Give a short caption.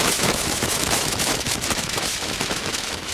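Wind buffeting the microphone of a helmet camera on a moving motorcycle, with the bike's running engine underneath.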